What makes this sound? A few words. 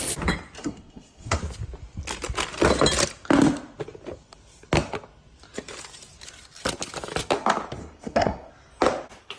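water tap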